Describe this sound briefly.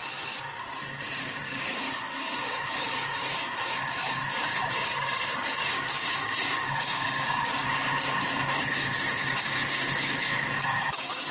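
Wood lathe spinning a log blank while a hand-held turning tool cuts into it, tearing off shavings: a steady scraping cut over the hum of the lathe's electric motor.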